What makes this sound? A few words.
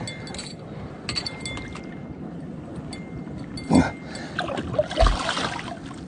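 fish splashing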